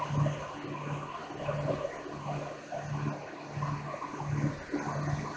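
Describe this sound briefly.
Twin-engine propeller plane's engines and propellers droning in the cockpit over a steady rush of air.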